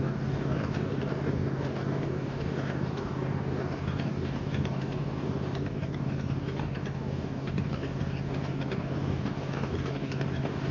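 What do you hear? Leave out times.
Small engine running steadily at an even speed as it pulls a low ride-on vehicle along a gravel trail, with a faint rattle over it.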